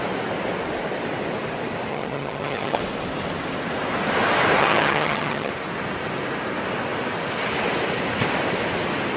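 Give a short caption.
Ocean surf.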